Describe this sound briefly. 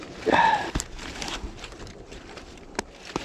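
Dry fallen leaves rustling and crackling, with the clicks of straps and buckles, as tree-climbing spikes are strapped onto the legs. The sound is irregular, with a few sharper knocks and louder rustles throughout.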